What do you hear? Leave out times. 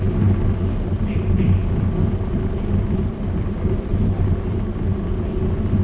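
Bicycle rolling over paved sidewalk tiles, a steady low rumble of tyres and vibration picked up by a bike-mounted action camera.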